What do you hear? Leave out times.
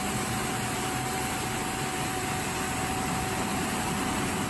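D&S Quicksilver touchless car wash gantry blasting high-pressure water jets onto a pickup truck: a loud, steady hiss of spray splashing on the truck and the floor of the bay.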